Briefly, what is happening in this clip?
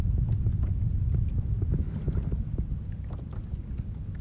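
Wind rumbling on the microphone aboard a plastic fishing kayak, with scattered light ticks and taps of water lapping against the hull.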